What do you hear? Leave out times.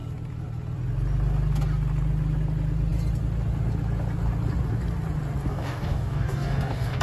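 A vehicle driving a desert dirt road.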